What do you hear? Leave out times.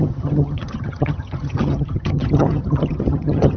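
Small waves slapping and lapping against the hull of a floating layout blind, with wind rumbling on the microphone and occasional sharp knocks.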